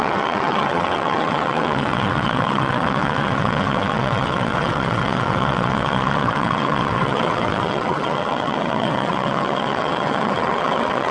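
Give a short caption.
A DAF XF 95.530 truck's 12.6-litre straight-six diesel engine idling steadily.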